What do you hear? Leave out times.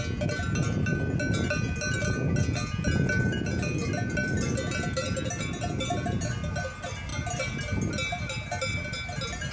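Many cowbells on a herd of Brown Swiss cows ringing together, a continuous overlapping clanging as the cattle walk and graze.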